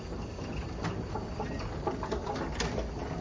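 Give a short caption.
Komatsu tracked hydraulic excavator with its diesel engine running as it moves, steel track links and undercarriage clanking and clicking irregularly over the steady engine rumble.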